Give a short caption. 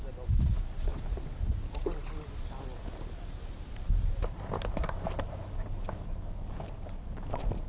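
Footsteps over dry ground and grass.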